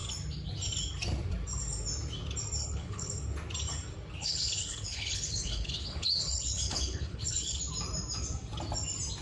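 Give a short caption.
Finches chirping: many rapid, short, high calls throughout, over a steady low hum.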